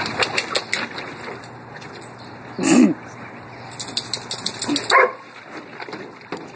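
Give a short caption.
A yellow Labrador retriever pawing and splashing at the water in a plastic kiddie pool, with irregular sloshes and knocks.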